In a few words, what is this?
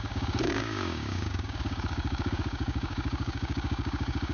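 motorcycle engine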